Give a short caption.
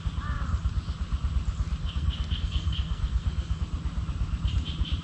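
Wind buffeting the microphone with a steady low rumble.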